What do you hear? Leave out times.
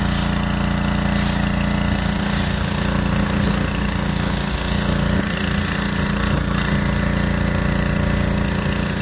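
Pressure washer running steadily: a constant machine drone under the hiss of the water jet spraying the car's paintwork.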